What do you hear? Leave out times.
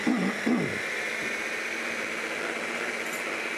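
Hand-held wand blender with a mini chopper bowl running steadily with a constant whine, chopping walnuts, garlic, parsley and olive oil into pesto.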